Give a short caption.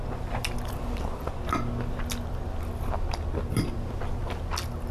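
A person chewing a mouthful of omelette on a clip-on microphone close to the mouth, with scattered short mouth clicks throughout.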